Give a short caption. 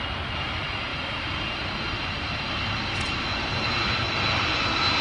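Boeing 747-200 freighter's four jet engines running as the airliner rolls along the runway after landing and passes close by.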